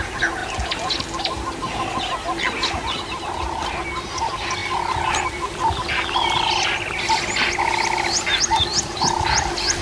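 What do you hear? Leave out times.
Wild bush chorus of birds calling.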